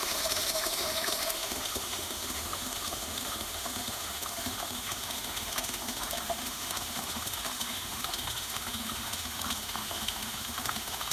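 Cold tap water running steadily into a three-litre pot as it fills. The flow cuts off near the end.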